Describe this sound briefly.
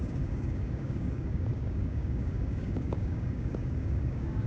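Steady low rumble of a Boeing 787-9's engines and rushing air, heard inside the passenger cabin during the descent on approach to landing, with a few faint ticks.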